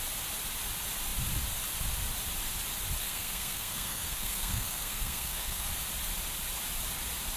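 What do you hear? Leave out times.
Steady hiss of a small waterfall pouring down a rock face into a river pool.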